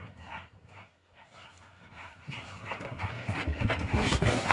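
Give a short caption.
American Bully dogs play-wrestling: heavy panting and scuffling.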